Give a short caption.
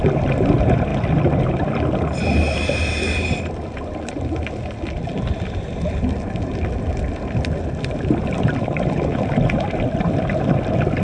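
Scuba regulator breathing heard underwater.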